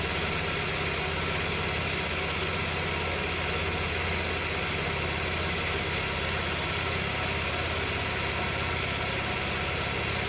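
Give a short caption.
Milling machine running steadily.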